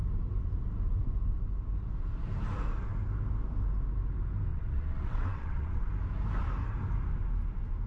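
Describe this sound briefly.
Steady low rumble of a car's engine and tyres heard from inside the moving car.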